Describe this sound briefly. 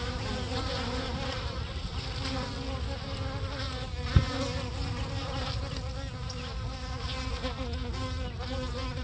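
Honeybees buzzing at a hive entrance: a steady hum of many bees flying in and out.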